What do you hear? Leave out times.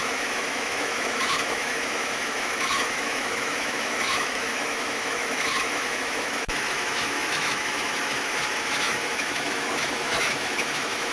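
Metal lathe running while facing a small engine's cylinder head, with a regular ticking from the cut.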